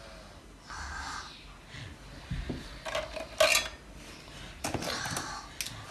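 Pens clinking and rattling against a metal tin as they are handled and picked out: two clusters of sharp clicks, about halfway through and again near the end. A short breath of a sniff comes before them.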